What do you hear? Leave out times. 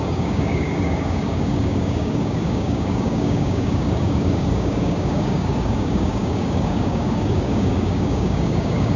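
E653 series electric train pulling out of the platform and accelerating: the whine of its traction motors climbs steadily in pitch.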